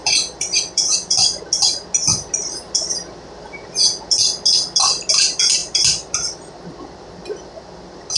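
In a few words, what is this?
spoon and pot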